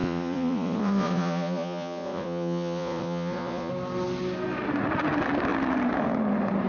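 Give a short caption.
IMSA prototype and GT race cars passing one after another at full racing pace, their engines repeatedly dropping in pitch and climbing again through gear changes.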